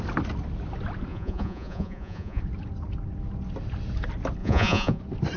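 Steady low rumble of wind and water around a kayak on open water, with a short, loud noisy burst about four and a half seconds in.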